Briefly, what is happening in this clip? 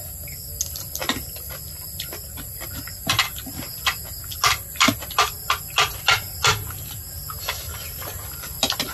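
Eating sounds.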